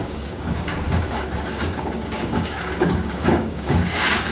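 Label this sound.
toilet paper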